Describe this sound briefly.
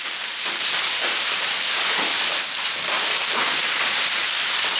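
Hailstorm: hailstones and heavy rain beating down on a stone-paved courtyard, a dense steady hiss dotted with many small sharp hits.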